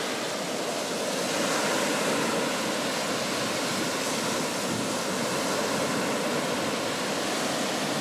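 Sea waves breaking on a sandy shore close by, a steady rushing wash of surf that swells a little about one and a half seconds in.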